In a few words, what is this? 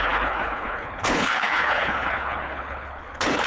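rifle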